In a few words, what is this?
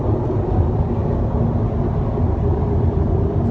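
car interior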